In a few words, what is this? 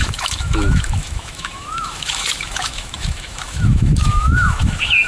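water splashing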